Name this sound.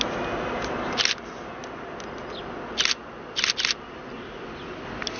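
train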